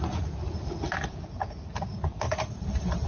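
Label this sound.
wire handling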